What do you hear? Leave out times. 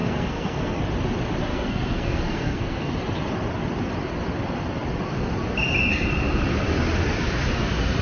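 Steady city street ambience: a low, even hum of road traffic.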